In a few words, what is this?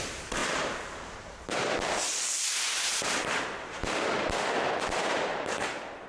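fireworks battery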